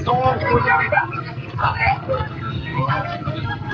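Several people talking over a steady low engine rumble of passing vehicles.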